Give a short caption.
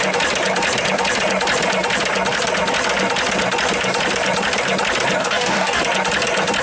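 Vintage single-cylinder Lister diesel stationary engine running steadily, with an even, rapid beat of firing strokes.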